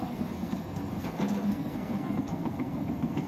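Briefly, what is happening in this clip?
Hyundai crawler excavator's diesel engine running steadily, with a thin steady whine above the deep rumble and a few short knocks.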